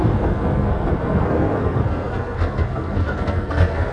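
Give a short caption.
Distant gunfire from armed clashes across a city: a dense, continuous rattle of shots echoing off buildings over a heavy low rumble.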